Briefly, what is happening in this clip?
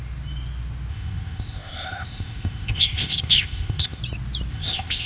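Young macaque squealing: a few faint gliding squeaks.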